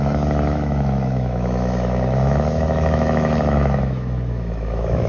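Claas Xerion tractor engine running under load as it pulls a large reversible plough through stubble, its note rising and then falling again. Near the end the engine sound fades and gives way to a rough clatter.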